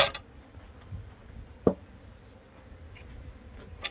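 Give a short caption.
Kitchen dishes and utensils clinking and knocking: a few separate clinks.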